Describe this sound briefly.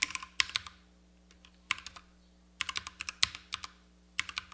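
Typing on a Keychron K6 (non-backlit) mechanical keyboard with Keychron Mechanical Red linear switches: quick runs of keystroke clacks, broken by a few brief pauses.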